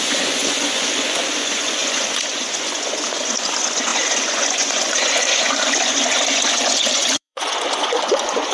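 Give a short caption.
Cold spring water trickling and splashing down over mossy rocks, with small scattered drips.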